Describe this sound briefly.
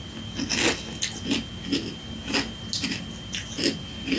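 A person chewing a mouthful of Dulce de Leche Toast Crunch cereal in milk.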